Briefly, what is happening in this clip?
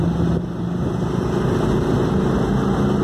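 Motorcycle engine running while riding at low speed, its pitch rising and falling gently with the throttle, with wind buffeting the microphone.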